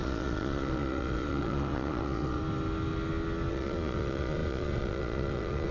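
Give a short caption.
Yamaha R15 V4's single-cylinder 155 cc engine running at speed, heard from the rider's seat over a low wind rumble.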